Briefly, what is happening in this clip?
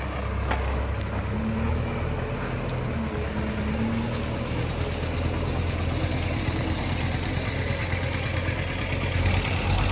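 Diesel engine of a JCB 3DX backhoe loader running steadily under shifting load while it digs and loads mud, its low rumble rising and easing.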